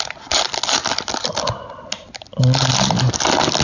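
Plastic wrapper of a Topps Series 2 baseball card hobby pack crinkling and tearing as it is ripped open by hand, in two bursts of about a second each.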